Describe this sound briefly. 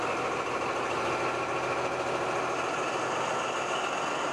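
A Class 43 HST diesel power car accelerating away at full power as it passes, a loud engine note with a high whine.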